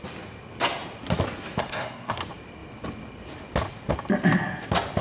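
Scattered light knocks and clicks at irregular intervals, a few a second, with no machine running.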